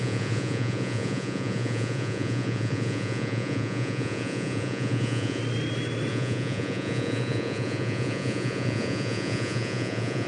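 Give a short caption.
Helicopter turbine engine starting up.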